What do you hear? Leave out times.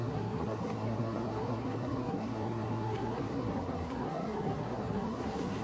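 Steady engine and road noise inside a moving truck's cab, driving on a snow-covered highway.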